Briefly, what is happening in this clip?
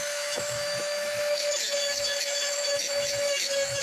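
Handheld electric power tool running at a steady whine while cutting into an ebony hardwood mug, with frequent rasping and ticking as the wood meets the cutter.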